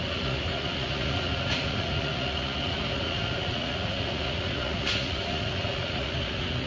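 Steady mechanical drone of a filament-winding machine turning a large fiberglass tank on its mandrel, with several steady hum tones. A brief hiss comes twice, about three and a half seconds apart.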